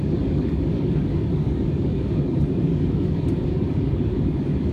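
Steady low rumble of an airliner in flight, engine and airflow noise heard inside the passenger cabin.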